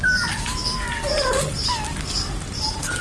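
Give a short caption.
Several kittens mewing in short, thin, high-pitched cries that rise and fall, sometimes overlapping.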